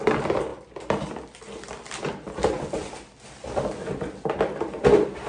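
Unpacking noise: a cardboard box and plastic wrapping rustling and crinkling as a hot-air brush is pulled out and unwrapped, with irregular scrapes and knocks, the sharpest about five seconds in.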